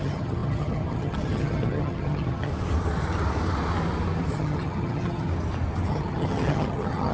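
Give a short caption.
City street traffic.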